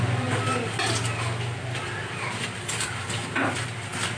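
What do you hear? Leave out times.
Cleaver blade scraping the scales off a whole carp on a cutting board: scattered scrapes and sharp ticks.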